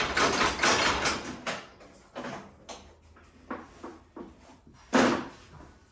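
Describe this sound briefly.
Steel mower deck of a John Deere lawn tractor being fitted by hand: irregular metal clanks, knocks and sliding scrapes, with a few sharp clanks.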